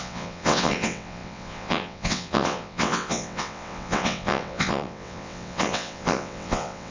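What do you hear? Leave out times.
A matchstick chain and firecrackers igniting: a few early clicks.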